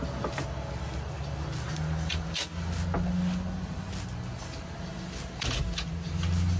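Fiberglass cabinet door on a boat's cockpit counter clicking at its latch as it is opened and shut, with a sharp click about two and a half seconds in and a louder snap of the door closing about five and a half seconds in, over a steady low rumble.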